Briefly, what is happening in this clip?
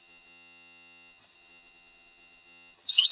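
European goldfinch singing.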